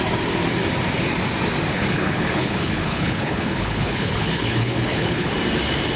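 Steady, loud rumble and noise of a moving vehicle, running evenly with no distinct knocks or changes.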